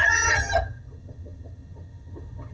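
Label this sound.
rooster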